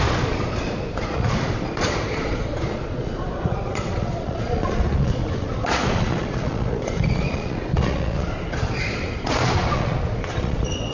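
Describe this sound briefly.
Badminton rackets striking a shuttlecock in a rally.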